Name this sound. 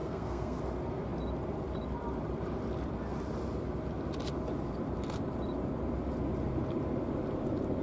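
ship engine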